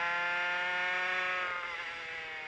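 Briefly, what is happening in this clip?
Twin McCulloch 5.3 cubic inch two-stroke chainsaw engines of a dual-engine vintage kart running at racing speed. The engine note climbs steadily along each straight and drops off sharply each time the throttle is lifted for a corner, several times over.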